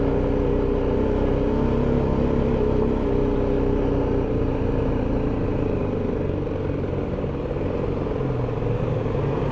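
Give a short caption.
BMW G 310 GS's single-cylinder engine running at fairly steady revs while the motorcycle is ridden along a rough village road, heard from the rider's seat.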